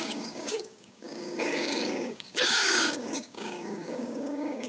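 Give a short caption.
Shiba Inu puppies play-fighting, growling in irregular bursts, with a few sharp, loud yips.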